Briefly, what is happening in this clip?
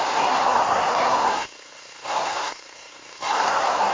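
Steady rushing outdoor background noise with a bird calling in short, high, falling chirps through the first two-thirds.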